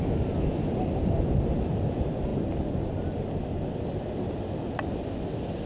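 Wind rumbling on the camera microphone, with one sharp click about five seconds in.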